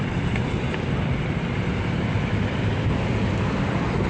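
Steady low outdoor rumble of a parking lot: wind on the phone's microphone and distant traffic.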